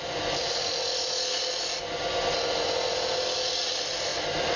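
Wood lathe running with a turning tool cutting into a spinning wooden spindle: a steady scraping hiss from the cut over a faint, even hum.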